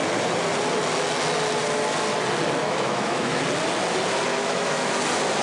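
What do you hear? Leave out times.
Demolition derby car engines revving hard, the pitch climbing and falling again and again as the cars spin and push in the dirt.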